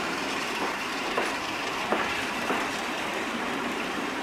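Passenger coach wheels rolling over jointed track, with a steady rumble and a clack roughly every two-thirds of a second as the train runs slowly. It is heard from an open window of the moving coach.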